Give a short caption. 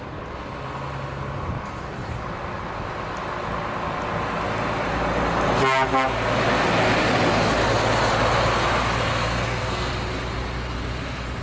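Scania truck driving along the road, its diesel engine running steadily under road noise.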